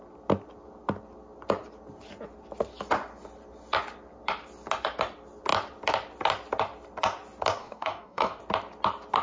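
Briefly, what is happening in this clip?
Silicone pop-it fidget toy having its bubbles pressed in one by one with the fingertips, each giving a sharp pop.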